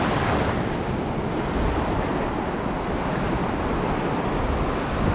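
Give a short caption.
Ocean surf breaking and washing up the sand in the shallows, a steady rushing wash that swells as each wave comes in, with wind buffeting the microphone.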